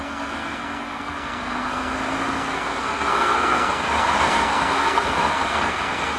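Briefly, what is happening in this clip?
Steady rush of wind and road noise from a moving vehicle, picked up by an action camera mounted on it, with a low engine hum underneath.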